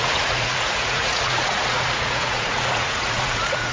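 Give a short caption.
Shallow sea water washing and lapping at the shore, a steady hiss of moving water, with a steady low hum underneath.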